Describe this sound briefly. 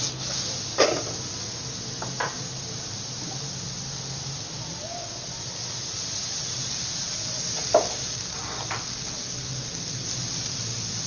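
Chopped vegetables sizzling in a carbon-steel wok over a gas burner.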